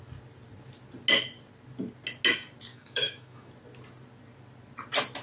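Cutlery clinking against china plates during a meal: a few separate sharp clinks, then a quick run of clinks near the end.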